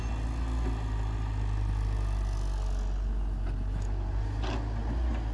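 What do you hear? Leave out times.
Diesel engine of a Hyundai Robex 1300W wheeled excavator running steadily as it digs and loads soil into a tractor trolley. A few short sharp knocks stand out now and then.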